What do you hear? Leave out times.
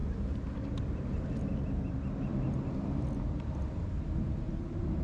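Wind buffeting the microphone over open water, a steady low rumble.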